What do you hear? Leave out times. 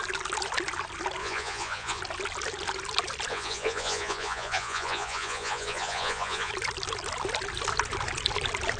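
Steady rush of a river's water flowing over gravel, with no pauses or changes.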